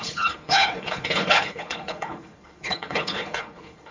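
Metal clanking and rattling as the lock and bolt of a steel gate's pedestrian door are worked and the door is pulled open, a run of irregular clicks and knocks that stops shortly before the end.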